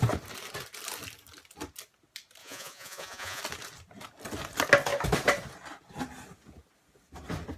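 Hands rummaging in a cardboard shipping box, rustling and crinkling plastic wrapping and shifting small packaged items, with scattered knocks. Loudest a little past halfway, then stops near the end.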